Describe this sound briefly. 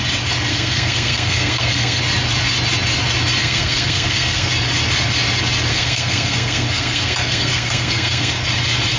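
Hand-cranked stainless-steel drum coffee roaster turning over a gas burner: coffee beans tumbling in the drum over a steady rush and hum, with a few sharp clicks scattered through.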